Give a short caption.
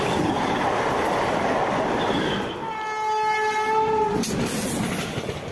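Indian Railways passenger coaches rolling past close by, wheels clattering on the track.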